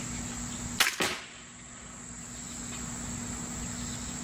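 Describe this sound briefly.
TenPoint Viper S400 crossbow firing.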